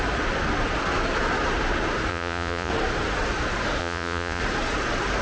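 Steady city street ambience dominated by a continuous low rumble of road traffic.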